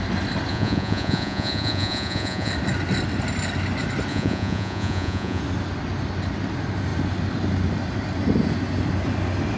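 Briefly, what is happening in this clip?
BNSF double-stack intermodal cars rolling past at track side: a steady rumble of wheels on rail with occasional sharp knocks.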